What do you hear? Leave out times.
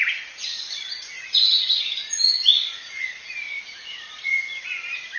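Small birds chirping and calling, with many short, quick notes overlapping almost without pause, over a faint steady high hiss.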